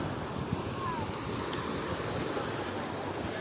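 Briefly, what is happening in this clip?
Small sea waves washing onto a sandy shore, a steady surf noise, with wind buffeting the microphone.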